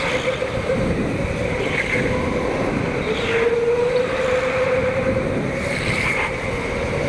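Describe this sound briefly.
Go-kart engine running hard, heard from on board, its pitch wavering up and down as the kart lifts and accelerates through the corners, with higher squealing tones coming and going.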